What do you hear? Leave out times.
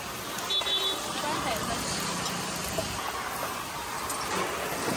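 Pav buns toasting in butter in a frying pan, with a metal knife clicking and scraping against the pan, over road traffic and background voices.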